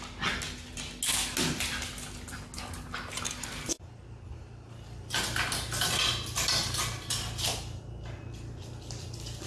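White metal pet gate rattling, and its latch clicking, as a dog paws and noses at it, in a string of light metallic clinks and knocks.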